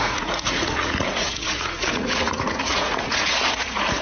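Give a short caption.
Plastic courier mailer bag and its inner plastic wrapping being torn and crumpled open by hand: a dense, irregular crackling rustle.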